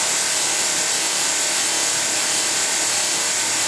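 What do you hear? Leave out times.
Multi-station rotary cookware polishing machine running: electric motors and polishing wheels making a loud, continuous mechanical noise with steady whines.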